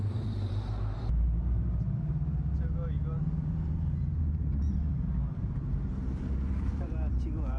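Roadside traffic with a truck going by, then, after a cut about a second in, the steady low drone of an old van's engine and road noise heard from inside its cab while it is driven.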